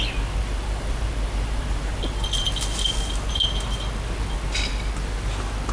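A small metal bell jingles for about a second, starting about two seconds in, with a clear ringing tone and light clicks. A bird chirps faintly at the very start.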